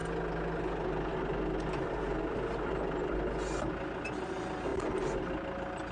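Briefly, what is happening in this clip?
Compact loader tractor's engine running steadily as it drives and carries a round hay bale, with a few sharp knocks and rattles.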